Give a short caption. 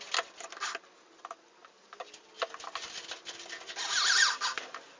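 Pine boards clicking and knocking as they are handled on a plywood workbench.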